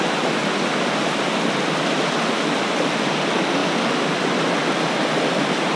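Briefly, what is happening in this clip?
Rushing water of a small rocky waterfall cascading over boulders: a steady, even noise.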